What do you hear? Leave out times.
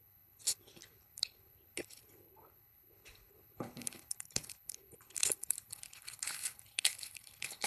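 Crispy KFC fried chicken being torn apart by hand and chewed.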